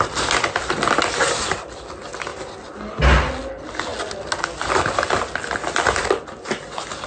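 Paper mailing envelope being torn open and handled: irregular crinkling and rustling of the paper as the package inside is worked out, with one dull thump about three and a half seconds in.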